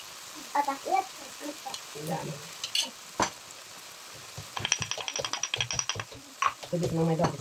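Chicken, carrot and onion frying in a pan with a low, steady sizzle. About five seconds in, a pepper grinder is turned for a little over a second, giving a quick run of dry clicks.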